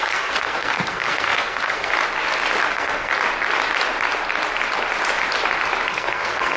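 Audience applauding, the clapping breaking out all at once and then holding steady.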